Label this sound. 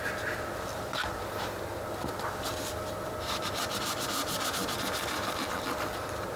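bread knife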